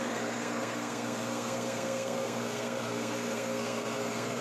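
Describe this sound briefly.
A 120 kg/hr plastic granule (dana) extrusion line running: the extruder and strand pelletizer make a steady mechanical drone with a constant hum. It grows slightly louder.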